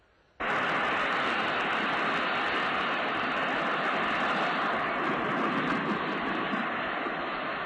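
Loud, steady vehicle noise, like an engine running, that cuts in suddenly about half a second in and begins to ease off near the end.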